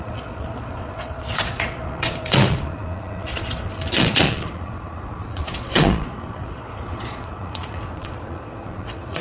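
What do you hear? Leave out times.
Packing tape being peeled off a printer's plastic body in a few short rips, in two groups with a pause between, with light clicks and handling noise in the gaps.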